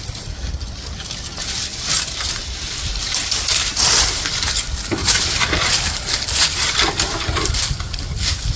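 Dry tree limbs and twigs crackling and scraping as they are handled and dragged onto a brush pile, with dry leaf litter rustling and crunching underfoot. There is a sharper crack near three and a half seconds in.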